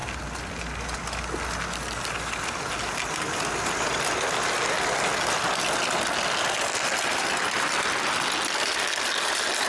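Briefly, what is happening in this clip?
O gauge model freight train of coal wagons running past on garden track, its wheels clattering with many quick clicks over the rails.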